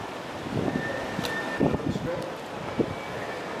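Steady outdoor ambient noise with faint, indistinct voices in the first half and a single sharp click about one and a half seconds in.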